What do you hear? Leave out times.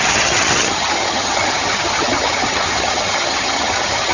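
Small waterfall pouring over boulders, a loud steady rush.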